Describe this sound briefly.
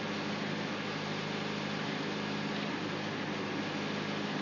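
An engine running steadily at a constant speed.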